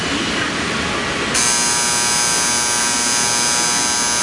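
An electric buzzer sounds for about three seconds, starting about one and a half seconds in and cutting off sharply. Under it is the steady hum of a JR Central 211 series electric train standing at the platform.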